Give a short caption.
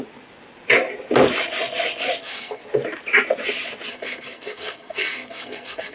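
Cloth rubbing over a leather knife sheath in quick repeated strokes, wiping on a leather finish, with a few sharp knocks.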